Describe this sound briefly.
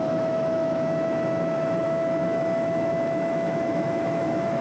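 Boeing 777-200ER cabin noise in flight, heard from inside the cabin: a steady rush of engine and air noise with a clear, steady whine from the engines running through it.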